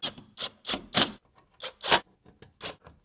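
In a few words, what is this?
cordless driver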